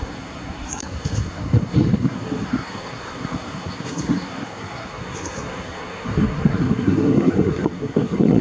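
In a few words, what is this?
wind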